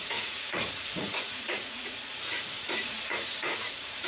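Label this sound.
stir-frying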